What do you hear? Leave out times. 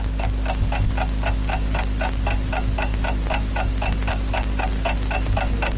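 Clock ticking in a fast, steady rhythm, gradually growing louder, over a faint low hum.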